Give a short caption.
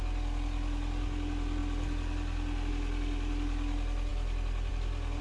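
Forklift running while it carries a loaded pallet.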